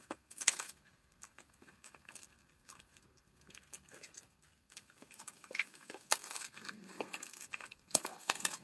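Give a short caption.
Alaskan malamute chewing a raw meaty bone.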